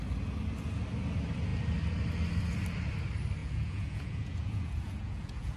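A steady low rumble of outdoor background noise, with a broad swell of hiss about one and a half to three and a half seconds in.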